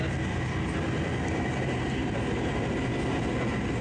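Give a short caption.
Inside a moving diesel railcar: steady low rumble of the diesel engine and running gear on the track, with a thin, steady high whine above it.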